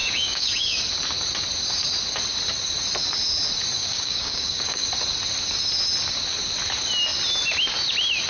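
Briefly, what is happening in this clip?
Forest insects droning steadily at a high pitch.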